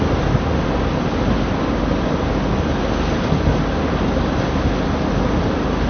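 Steady rushing wind noise on the microphone, buffeting at the low end, with no distinct events.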